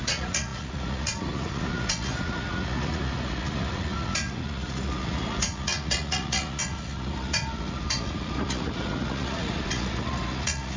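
Steel spatula clacking and scraping on a large flat griddle while working frying eggs, in quick runs of sharp metallic clicks and single strikes that ring briefly. A steady low rumble lies underneath.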